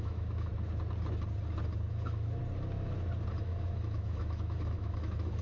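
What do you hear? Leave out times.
Vehicle engine running at a low, steady speed, a constant low drone. Scattered light clicks and knocks come from the vehicle rolling over a rough, rocky dirt track.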